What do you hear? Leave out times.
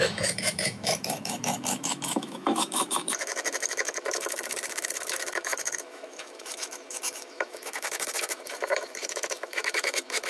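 Old paint being scrubbed and scraped off a vintage coin bank part by hand.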